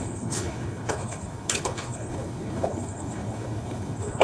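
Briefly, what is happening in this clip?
A hand screwdriver being picked up and turning small screws into the Grass Flap's mounting plate on the mower chute: a handful of sharp, separate clicks and taps of tool and screw on the plate.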